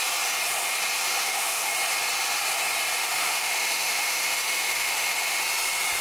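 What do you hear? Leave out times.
Handheld hair dryer blowing steadily, a rush of air with a faint high whine, held against a phone's glass back to heat and soften the glue under the back cover.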